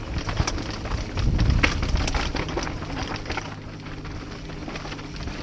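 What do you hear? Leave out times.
Mountain bike descending a rocky dirt trail: many sharp clicks and knocks of the bike rattling over rocks, over tyre noise on the dirt.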